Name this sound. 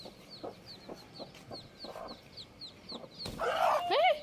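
chicken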